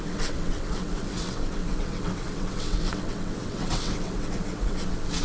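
TWSBI Diamond 580 AL fountain pen with a medium nib, writing in cursive on notebook paper: the nib scratches lightly across the page in short strokes, one word stroke after another.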